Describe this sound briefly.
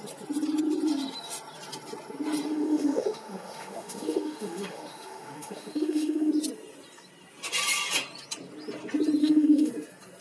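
Domestic pigeons cooing in a loft.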